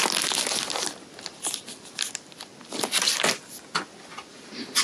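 Clear plastic packaging crinkling as it is handled, in a burst of about a second, then another shorter one a little past halfway, with a few small clicks between.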